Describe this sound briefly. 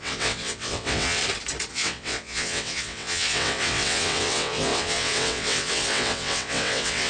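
Plastic bag of shredded cheese crinkling and rustling in irregular bursts as it is handled and shaken out over a mixing bowl.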